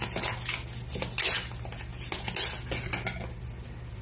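Tarot cards being shuffled and handled in the hands: a run of short, crisp card flicks and rustles, the loudest about one and a half seconds in.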